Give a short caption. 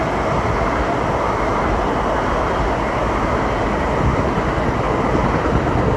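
Long Island Rail Road M9 electric multiple-unit train passing through the station without stopping: a steady, loud rolling noise of wheels on rails over a low rumble as the cars go by.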